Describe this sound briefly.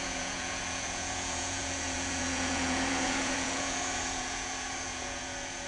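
Align T-Rex 450 V2 electric RC helicopter in flight: a steady high whine from its electric motor and gears over the buzz of the spinning rotor.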